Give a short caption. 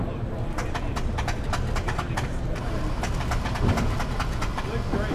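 Steady low hum and background chatter of a busy exhibition hall.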